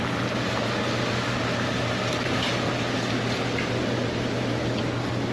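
Steady low machine hum under an even rushing noise, with a few faint ticks.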